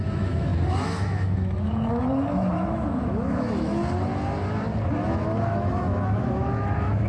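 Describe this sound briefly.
A twin-turbo V6 Nissan GT-R and a V8 Corvette Z06 launching side by side off a drag strip start line and accelerating hard away. Their engines rise in pitch again and again as they shift up through the gears, with a brief noisy burst soon after launch.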